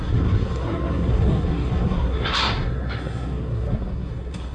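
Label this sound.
engine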